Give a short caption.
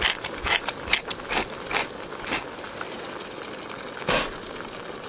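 Food simmering in a Trangia pot, a steady hiss.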